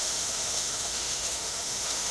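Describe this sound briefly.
Hot oil sizzling steadily around a stuffed bread roll deep-frying in a pot, a fine, even hiss with small crackles.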